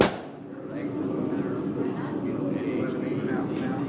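A single sharp hand-hammer blow on glowing-hot steel at the anvil, with a brief ring, about a quarter second in, over a steady low murmur of the shop.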